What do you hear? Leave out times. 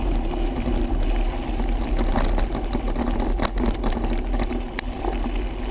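Continuous wind rush and tyre noise on a mountain bike riding fast downhill on a loose gravel track, recorded by a camera on the bike.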